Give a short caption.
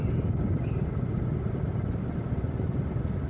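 S.M.C. Laguna KB36 ceiling fan running at speed: a steady motor hum with a faint whine over the whoosh of the spinning blades.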